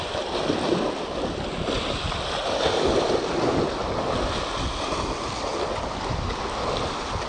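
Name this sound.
ocean waves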